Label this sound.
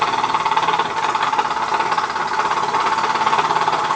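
toy steam engine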